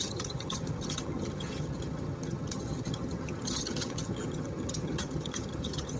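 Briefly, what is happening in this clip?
Hard plastic parts of a Transformers Studio Series 86 Hot Rod figure being handled and clipped together into car mode: scattered small clicks and snaps.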